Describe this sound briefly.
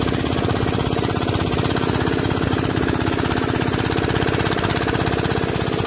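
Small single-cylinder Comet diesel engine running steadily with a fast, even thudding beat. It drives the sprayer's blower fan and pump, whose air rushes out as a hiss.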